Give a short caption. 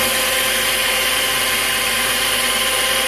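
Metal lathe running with a grooving tool cutting into a spinning metal bar: steady machining noise with several held whining tones.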